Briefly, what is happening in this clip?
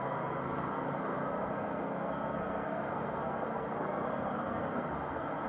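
MV Agusta Brutale Rosso 800's inline three-cylinder engine running at a steady cruising speed, its note faint under steady wind and road noise.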